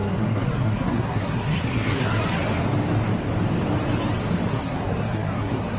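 Wind blowing across the microphone over a steady low rumble, heard on an open ship's deck.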